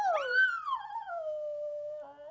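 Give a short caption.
Shetland sheepdog howling along in two long, wavering howls.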